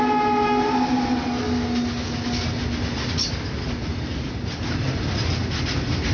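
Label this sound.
freight train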